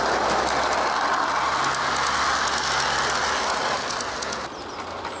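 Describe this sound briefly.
Gauge 1 model locomotive and goods wagons running on garden track.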